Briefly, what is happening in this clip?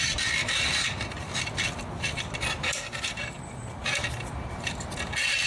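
Irregular rubbing and scraping as gloved hands work a braided clutch feed line through a T56 transmission bellhousing.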